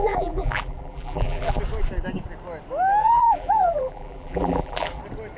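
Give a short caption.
Sea water splashing and sloshing around a swimmer.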